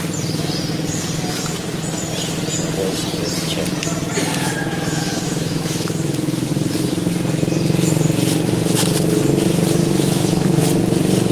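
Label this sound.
engine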